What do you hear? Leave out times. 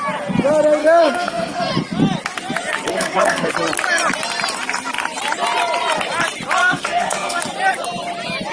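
Indistinct shouting and calling from many players and sideline spectators at a youth soccer game, voices overlapping.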